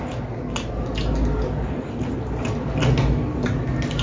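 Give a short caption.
Eating rice and chicken curry by hand: fingers squishing and mixing the rice on a metal plate, with chewing and small mouth clicks throughout.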